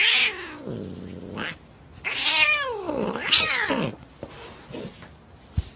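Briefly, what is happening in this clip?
An angry cat yowling: a long wavering yowl.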